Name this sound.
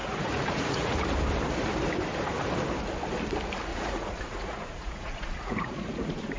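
ocean waves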